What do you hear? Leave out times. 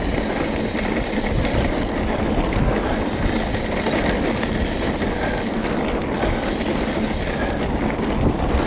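Trek Remedy mountain bike rolling over bare sandstone rock: steady tyre noise mixed with wind rushing over the chest-mounted action camera's microphone.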